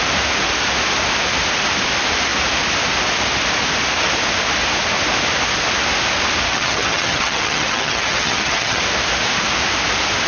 Sound of a fountain in a square. The fountain was recorded in Larissa, Greece.
If you want, you can always buy me a coffee. Thanks!